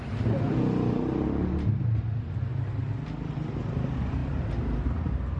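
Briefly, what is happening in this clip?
Street traffic.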